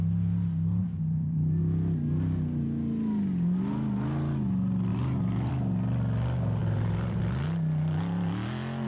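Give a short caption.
Ultra4 off-road race car's engine revving hard through a dirt track, its pitch climbing and dropping repeatedly as the throttle is worked on and off.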